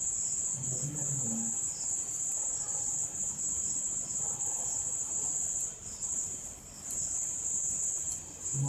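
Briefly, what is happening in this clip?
A faint, steady, high-pitched insect trill, like a cricket's, runs throughout.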